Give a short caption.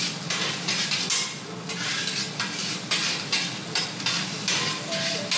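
Metal spatulas scraping and clacking on a steel teppanyaki griddle as fried rice with egg and vegetables is turned and chopped, with many quick strokes over a steady sizzle of the rice frying on the hot plate.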